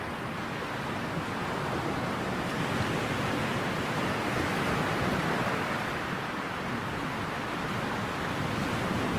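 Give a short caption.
Steady rushing noise of a motorboat under way on choppy water: wind across the bow-mounted camera's microphone and water rushing along the hull.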